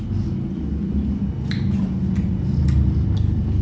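Close-up chewing with wet mouth clicks and smacks, a handful of sharp separate ones, over a low steady hum.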